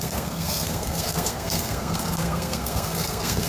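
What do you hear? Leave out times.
Homemade slime packed with styrofoam beads being squeezed and kneaded by hand, giving a dense run of small crackles and squishes. The slime is over-activated, with too much activator added.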